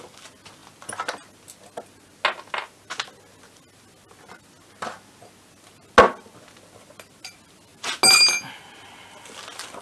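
Scattered clicks and knocks of tools and metal parts handled on a workbench, with a sharp knock about six seconds in and a ringing metallic clink about two seconds later.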